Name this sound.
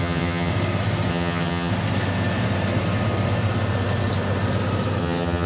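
tractor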